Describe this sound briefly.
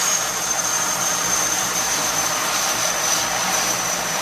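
The turboprop engines of a de Havilland Canada DHC-6 Twin Otter floatplane running steadily, with a loud propeller drone and a high turbine whine.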